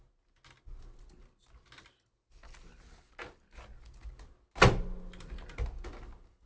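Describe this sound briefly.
Irregular typing on a computer keyboard in short runs of clicks.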